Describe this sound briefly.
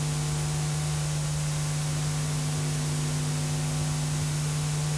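Steady low electrical hum with a few fainter overtones and an even hiss: the background noise of an old videotape soundtrack.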